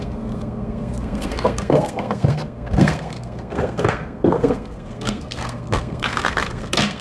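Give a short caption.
Plastic packaging crinkling and rustling as it is handled: clear plastic sleeves of nail stickers and a padded bubble-mailer envelope, in irregular rustles throughout.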